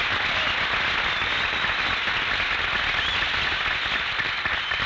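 Sustained studio audience applause, dense and steady, with a few short whistles over it.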